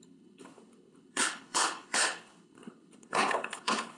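Tarot cards slapped down on a table: three sharp slaps in quick succession in the middle, then a short clatter of several more near the end.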